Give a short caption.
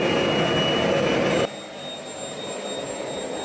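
Kerosene-fuelled model jet turbine running on a test bench: a high whine that climbs quickly as it spools up.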